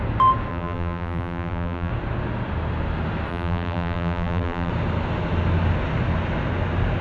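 Steady distant road traffic rumble, with one short, loud high beep about half a second in.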